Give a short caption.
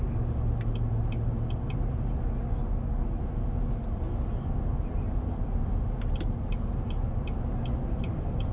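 Road noise heard inside a car cruising at highway speed: a steady rumble of tyres and engine.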